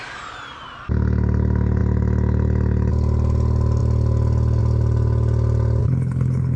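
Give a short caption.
A corded electric drill bores through a spot weld on car sheet metal.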